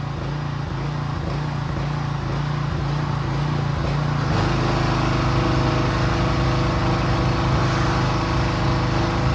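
A small engine or motor running steadily, a continuous hum with a fixed pitch; its tone shifts slightly about four seconds in.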